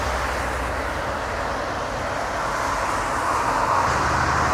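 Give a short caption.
Jet engines of a twin-engine Airbus A330 at takeoff power, a steady, loud roar.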